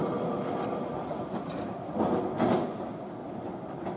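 W6-class Melbourne electric tram running away along its tracks, the rumble of its wheels slowly fading. The wheels give a few sharp clacks on the rails a couple of seconds in and again near the end.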